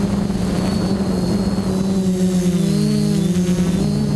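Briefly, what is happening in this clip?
Quadcopter's electric motors and propellers whining, heard from its onboard GoPro. Several close tones dip and rise in pitch together a few times as the throttle changes, over a rush of air.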